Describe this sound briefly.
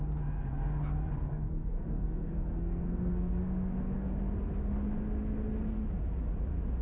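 Honda Civic Si's turbocharged 1.5-litre four-cylinder, fitted with a 27Won W2 turbo, heard from inside the cabin while being driven hard on track.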